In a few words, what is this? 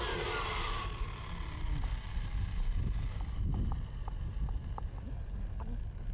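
RC car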